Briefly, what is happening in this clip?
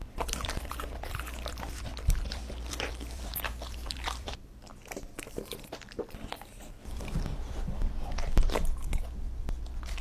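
Dogs chewing and crunching food, with many short crunches and clicks of their jaws.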